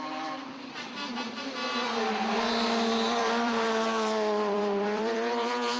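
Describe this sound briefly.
Fiat Punto rally car's engine revving hard as it comes up the stage at speed.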